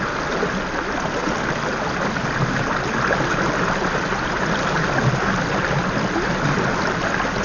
Pačkėnai, Lithuania, at beaver dam
river Viesa. beaver dam.